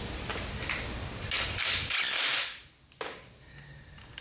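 Ratchet clicks and metal knocks as the crankshaft of a bare LS V8 block is turned by hand with a socket on the crank snout. The loudest is a sharp clack about two seconds in: the crank counterweight striking a cam retainer plate bolt that is too long.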